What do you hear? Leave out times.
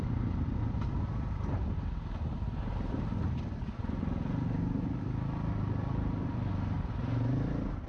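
Dirt bike engine running while riding a rocky trail.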